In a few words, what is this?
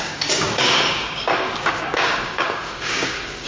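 vacuum lifter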